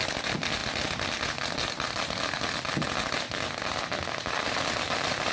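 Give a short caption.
Fireworks going off in a dense, continuous crackle of many rapid pops, with aerial shells bursting overhead.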